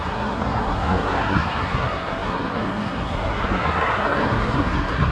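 Wind buffeting the microphone over a steady rush of road-traffic noise.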